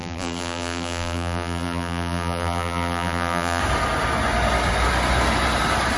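Heavy truck's diesel engine running at low speed as the truck moves slowly. It gets louder from about three and a half seconds in and eases off near the end.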